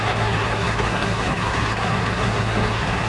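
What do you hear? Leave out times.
Sand washing plant machinery running: a steady, unchanging drone with a strong low hum and an even hiss over it.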